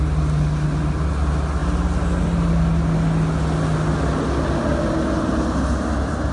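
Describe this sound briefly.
Toll-road traffic passing: trucks, buses and cars driving on wet asphalt, a steady tyre hiss over a low engine rumble.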